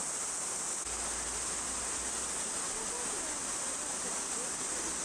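Steady, high-pitched drone of a summer cicada chorus.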